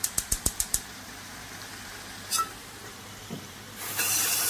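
Gas hob's spark igniter clicking rapidly, about six clicks a second, for the first second, then a single click later on. From about four seconds in, tap water runs steadily into an enamel kettle.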